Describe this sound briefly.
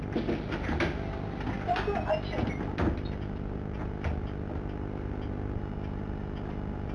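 City bus engine idling steadily, heard from inside the driver's cab, with scattered knocks and clatter as the driver gets up from his seat and moves to the open front door.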